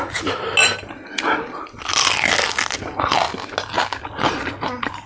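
Crispy fried pork being bitten and chewed close to the microphone: irregular crunches and crackles, thickest about two to three seconds in.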